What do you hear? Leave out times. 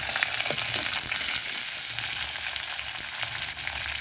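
Sliced red onions, green chillies and curry leaves sizzling and crackling in hot oil in a pot over a wood fire, stirred with a spoon.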